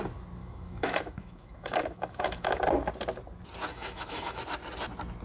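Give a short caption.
Socket ratchet clicking in short bursts as it backs out a tail light mounting bolt.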